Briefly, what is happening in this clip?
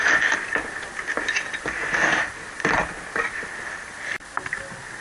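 Soft, irregular scraping and knocking of hands and metal parts as a Triumph T120R engine's aluminium crankcase is handled on the bench.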